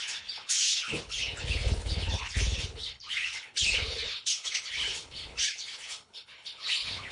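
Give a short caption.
Small pet birds, zebra finches and budgerigars, chirping in many short high calls, with repeated bursts of wing flutter.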